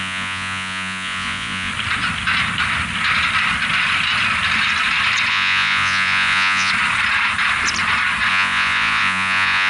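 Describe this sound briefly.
ROPA Maus 5 sugar-beet cleaning loader at work: a steady engine drone under a continuous rattle and clatter of beets tumbling through the pickup and up the conveyor boom into a truck.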